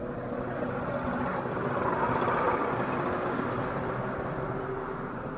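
Tadano mobile crane's engine running while it hoists a large steel fuel tank, swelling louder about one and a half to two and a half seconds in and then easing.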